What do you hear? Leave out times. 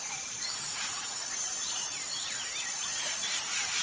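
Outdoor nature ambience of bird calls and chirps with a faint high pulsing chirr behind them.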